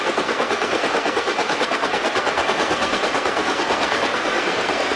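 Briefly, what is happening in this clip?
Kaman K-MAX heavy-lift helicopter's intermeshing twin rotors, a loud, rapid, steady chop of blade beats.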